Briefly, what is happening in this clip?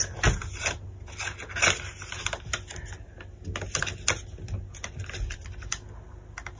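A sheet of paper being handled and folded by hand: irregular soft rustles and crisp crinkles as it is opened up, creased and pinched, with a few sharper crackles spread through.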